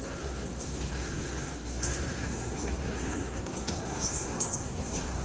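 Short, sharp high-pitched animal chirps, a scattered series that bunches up about three and a half to four and a half seconds in, over a steady high hiss.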